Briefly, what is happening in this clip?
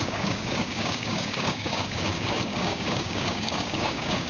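Stone jaw crusher running under load: rapid, rhythmic pounding of the swinging jaw with the cracking and grinding of rock in the crushing chamber, over the steady hum of the drive.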